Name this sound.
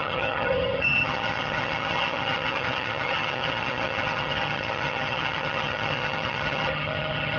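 CB radio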